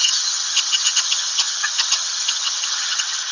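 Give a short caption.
Great tit pecking and hammering at sunflower seeds on a wooden feeder tray: irregular sharp taps and clicks over a steady hiss.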